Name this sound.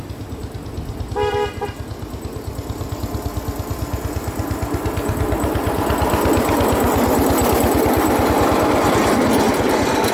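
miniature locomotive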